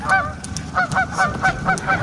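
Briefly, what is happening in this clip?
A flock of geese honking.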